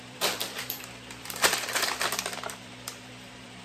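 A soft plastic pack of makeup remover wipes being picked up and handled, crinkling and clicking in two spells: a short one about half a second in and a longer one from about a second and a half.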